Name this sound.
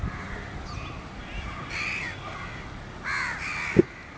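crow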